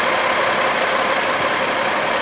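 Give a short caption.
Peterbilt semi truck's diesel engine running steadily at idle as the rig creeps forward, under a constant hiss.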